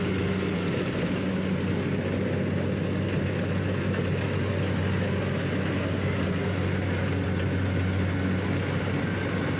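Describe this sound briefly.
Kubota DC70 rice combine harvester's diesel engine running at a steady speed while the machine cuts rice, a constant low hum with no change in pitch.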